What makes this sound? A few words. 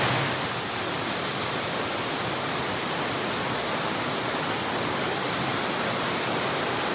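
stream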